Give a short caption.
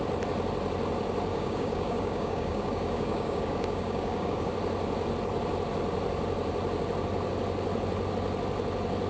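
Steady cabin drone of a Beechcraft Sundowner's four-cylinder Lycoming engine and propeller at set approach power, heard from inside the cockpit on approach to landing.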